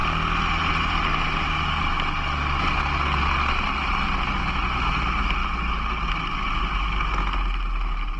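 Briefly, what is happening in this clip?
Onboard Briggs & Stratton 206 four-stroke single-cylinder kart engine running at part throttle.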